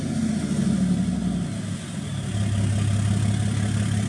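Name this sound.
diesel engine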